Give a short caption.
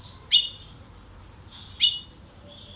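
European goldfinch singing.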